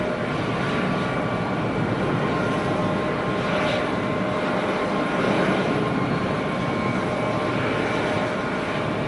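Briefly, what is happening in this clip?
Airbus A350-900's Rolls-Royce Trent XWB turbofans running at low taxi power as the airliner taxis, a steady rushing hum with several steady whining tones over it.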